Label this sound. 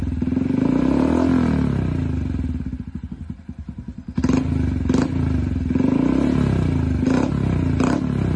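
motorcycle exhaust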